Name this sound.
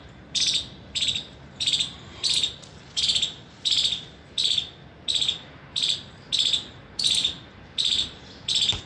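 insect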